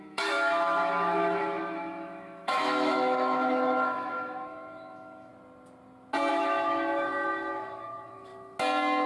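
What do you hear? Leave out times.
A ring of eight church bells in C, cast by Luigi Cavadini in 1925, rung by hand. About ten single strokes of different bells sound one after another at uneven intervals, each ringing on and dying away, with the deeper bells sounding in the later strokes.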